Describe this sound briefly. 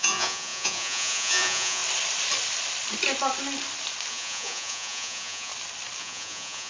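Chopped onions, potatoes, ginger and green chillies frying in hot oil in a metal kadhai, a steady sizzle. A perforated metal slotted spoon stirs through them, knocking and scraping against the pan several times.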